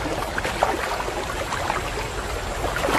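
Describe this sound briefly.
Shallow river running over stones, a steady trickling with scattered small splashes.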